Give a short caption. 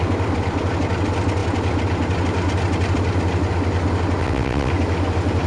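Diesel locomotive engine running with a steady low throb as it hauls a passenger train slowly along the platform.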